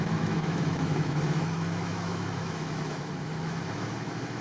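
Engine of a lifted Toyota 4Runner off-roader running at a steady pitch as it drives through the marsh. The hum changes near the end.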